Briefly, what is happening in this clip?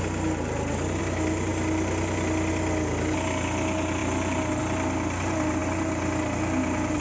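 New Holland 3630 TX Super tractor's three-cylinder diesel engine running steadily while the tractor drags a back blade to level soil, with a thin wavering whine above the engine drone.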